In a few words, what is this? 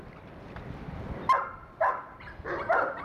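dog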